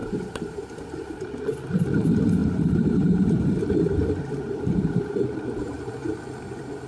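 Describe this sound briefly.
A scuba diver's exhaled bubbles leaving the regulator, heard underwater.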